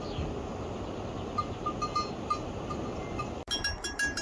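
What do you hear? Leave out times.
Outdoor ambience with a few faint tinkles of a livestock bell.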